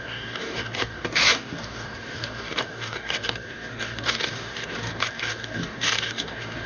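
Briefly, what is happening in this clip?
Nylon webbing and fabric of a plate carrier cummerbund rustling and scraping in short strokes as a buckle strap is worked through the MOLLE loops by hand.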